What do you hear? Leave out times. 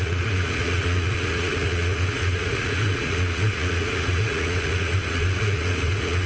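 Van's RV-9A's piston engine and propeller running at a steady cruise setting: an even, unchanging drone.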